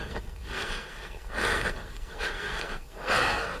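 A man breathing audibly close to the microphone, about four breaths roughly a second apart.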